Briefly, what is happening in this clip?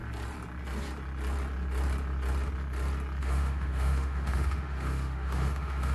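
Handheld percussion massage gun running against a person's back.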